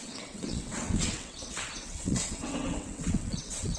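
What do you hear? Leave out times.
Hooves of a pen of young goats clicking and shuffling on a concrete floor as the animals move about.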